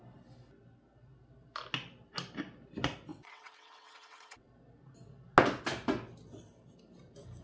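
Handling knocks and clunks of a microphone and its desk stand being fitted together and set down on a desk: a run of sharp taps about one and a half seconds in, and the loudest clunks a little past halfway.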